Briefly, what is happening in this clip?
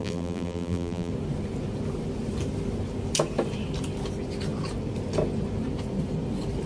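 Close-miked eating sounds: chewing and wet squelches as fingers handle braised pork adobo and lettuce, with scattered small clicks and snaps, over a steady low hum.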